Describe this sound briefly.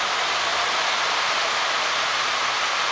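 O-gauge electric toy trains running on their three-rail track: a steady running noise of metal wheels and motors.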